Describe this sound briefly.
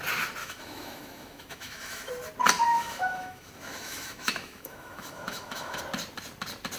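Felt-tip marker rubbing and scratching across a paper plate as stripes are coloured in, in short, irregular strokes.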